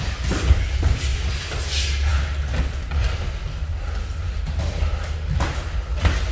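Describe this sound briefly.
Sparring with gloves and shin guards: irregular thuds and slaps of punches and kicks landing on gloves, guards and body, with footwork on the mats.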